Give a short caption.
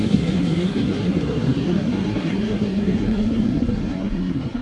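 LNER A2 class three-cylinder Pacific steam locomotive hauling a loaded coaching train past at speed, with steam exhaust and wheel and coach running noise.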